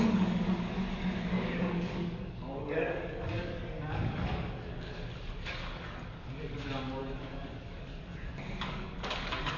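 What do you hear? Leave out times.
A work crew's voices in a large, echoing hall while cast dinosaur skulls are handled onto a metal mounting rig.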